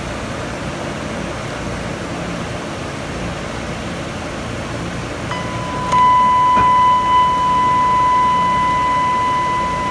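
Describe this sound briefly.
A steady, high-pitched audio test tone modulating a radio transmitter, shown as an envelope on a Heathkit SB-610 monitor scope.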